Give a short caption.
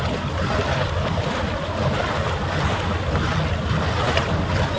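Steady harbour ambience: wind buffeting the microphone over lapping water, with a low rumble.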